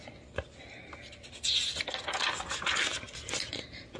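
Pages of a picture book being turned by hand: a single light tap, then about two seconds of soft paper rustling with a few sharper crackles as the page is turned over.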